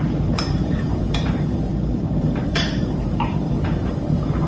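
A spoon stirring yeast and water in a small glass bowl, giving a few faint, sparse clicks against the glass.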